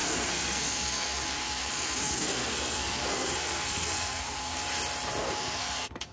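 Water spraying hard from a hose nozzle onto a car's bodywork, rinsing soap off. It runs as a steady hiss with a thin steady tone under it, then cuts off abruptly about five and a half seconds in with a few clicks.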